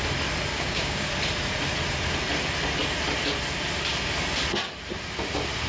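Toyota forklift engine running steadily with a loud rumble and hiss. It dips briefly about five seconds in.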